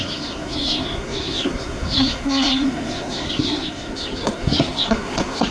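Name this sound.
chirping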